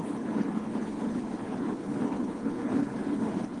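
Steady road and engine noise inside the cabin of a Mahindra XUV500 driving at speed on the highway.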